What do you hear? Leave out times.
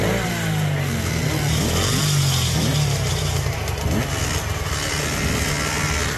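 Small mini dirt bike engine revving up and down again and again while the bike is bogged in deep mud and being pushed.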